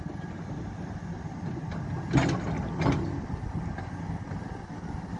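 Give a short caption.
Hyundai Robex 300LC crawler excavator's diesel engine running steadily. A few sharp knocks cut across it.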